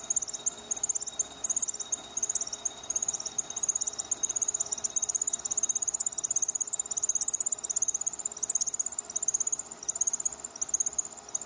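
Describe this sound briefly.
Indexable corner-rounding radius cutter milling stainless steel at slow speed and light feed. A steady high whine.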